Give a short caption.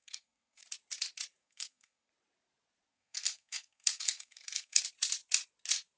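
3x3 speed cube being turned by hand: plastic layers clacking in quick runs of turns, with short pauses between the runs.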